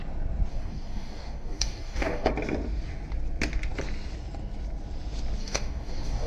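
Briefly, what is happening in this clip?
Handling noises as the screw cap of a plastic jerry can is twisted off and a plastic zip-lock bag of flake potassium hydroxide is picked up: a handful of sharp clicks and a short stretch of plastic rustling, over a low steady hum.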